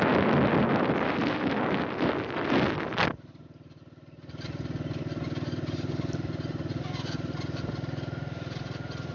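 Wind buffeting the microphone for about four seconds. Then, after a brief drop, an engine runs with a steady, even hum for about six seconds, and the wind buffeting returns near the end.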